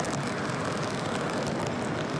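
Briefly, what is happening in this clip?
HO scale model train running along its track, heard close up from a camera riding on one of its cars: a steady rattling rumble of metal wheels on rails, full of small fast clicks.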